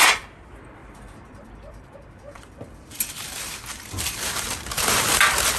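Lumps of charcoal clattering, in a loud burst that stops just after the start. After a pause of about three seconds, charcoal shifts and scrapes on a stiff paper sheet as the sheet is folded up, with one sharp clink.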